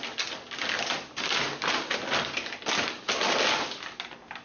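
Clear plastic bag crinkling and rustling as a shin guard is worked out of it, in a quick irregular run of crackles that dies down near the end.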